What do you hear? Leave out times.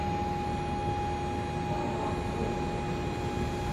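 Industrial induction melting furnace running while scrap aluminium is charged.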